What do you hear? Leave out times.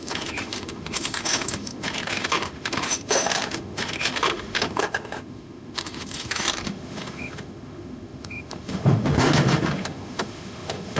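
Coins clinking one after another as they are fed into a drink vending machine's coin slot.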